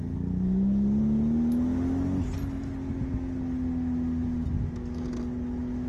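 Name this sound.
car engine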